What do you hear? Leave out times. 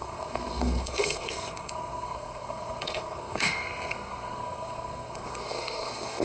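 Small clicks and handling noise as a gold right-angle jack plug is pushed into an electric guitar's output jack.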